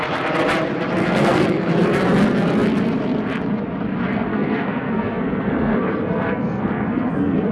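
Jet noise of a JASDF F-15J fighter's twin F100 afterburning turbofans as it passes. A crackling roar builds and peaks about one and a half to two and a half seconds in, then eases into a lower, steady rumble as the sharp, crackling top end dies away.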